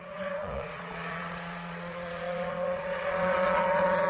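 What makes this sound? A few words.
race car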